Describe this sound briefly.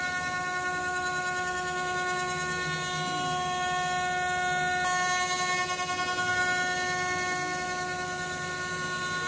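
5-axis CNC router's spindle running steadily while it carves a wooden chair part: a continuous whine made of several steady pitches together over a noisy hiss.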